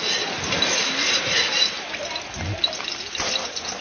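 Curry powder and garlic frying in hot oil in an aluminium pot over a fire, sizzling and crackling as a metal spoon stirs and scrapes, with a sharper clack about three seconds in. The curry is being deliberately burnt in the oil.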